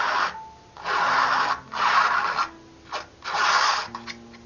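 Palette knife spreading thick acrylic paint across a stretched canvas: about five rough scraping strokes, each under a second long, with short pauses between them.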